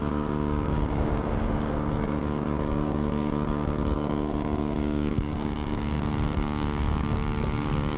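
Honda Ruckus scooter's engine running steadily at cruising speed, with a steady rush of wind and road noise.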